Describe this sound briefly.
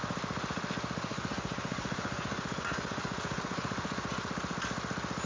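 Small engine of a high banker's water pump running steadily.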